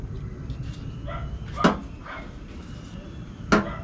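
Two sharp knocks about two seconds apart, a kitchen knife striking a cutting board.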